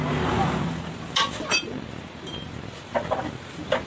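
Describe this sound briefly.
Short, sharp metallic clicks and knocks from hands and tools working on a Honda GX160 water pump engine's carburetor as it is taken off.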